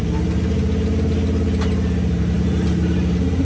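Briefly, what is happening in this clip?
Jeep-bodied rock-crawler buggy's engine running under constantly changing throttle as it crawls up a steep sandstone ledge, its pitch rising and falling with each blip of the throttle.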